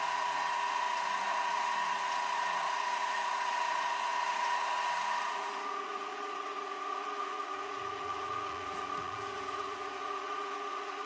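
Pro-Craft variable-speed mini lathe running with a steady motor whine, the spindle turning at about 750 to 780 rpm. About five and a half seconds in, the whine steps slightly higher in pitch and gets a little quieter.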